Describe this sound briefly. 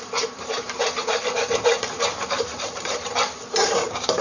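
A metal spatula stirring and scraping eggs around a non-stick pot, breaking them up into scrambled egg bhurji as they sizzle in the hot oil and masala. The scraping comes in quick, repeated strokes over a steady frying hiss.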